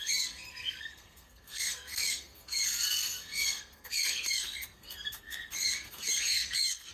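Young sun conures screeching over and over, one or two harsh calls a second: hungry birds calling for food.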